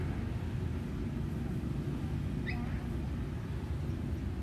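Steady low rumble of road traffic, with a faint short high chirp a little over halfway through.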